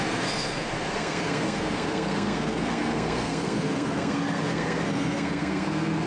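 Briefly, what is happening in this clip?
Cabin sound of a MAN 11.220 midi bus under way.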